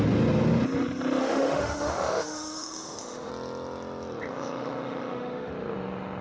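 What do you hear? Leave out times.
Sports cars accelerating hard away one after another, engines revving up through the gears so that the pitch climbs and drops at each shift; one of them is a Ford Mustang. After an abrupt break, another car's engine runs with a steadier, lower note.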